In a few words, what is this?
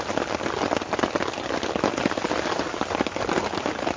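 rain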